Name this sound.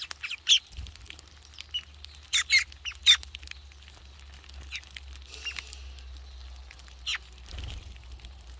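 bird flock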